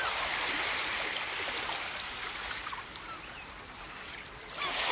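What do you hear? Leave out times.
Sea surf washing onto a beach.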